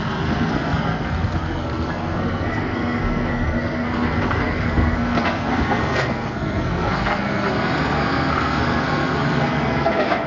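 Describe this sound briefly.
John Deere 7530 tractor's engine working hard close by as it drives a buck rake over a grass silage clamp, pushing up silage.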